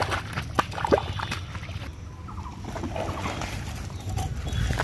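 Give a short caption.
A large hooked fish flopping and slapping on a wet muddy bank.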